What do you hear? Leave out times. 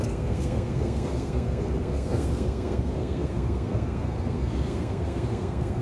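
Metro escalator running: a steady low rumble of the moving steps and drive, with scattered faint clicks.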